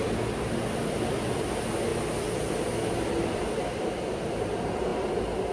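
Steady running noise of a moving transit car heard from inside, a low rumbling hum with a thin high whine over it.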